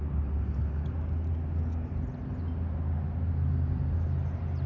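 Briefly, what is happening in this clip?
A steady, low motor hum that holds at one pitch.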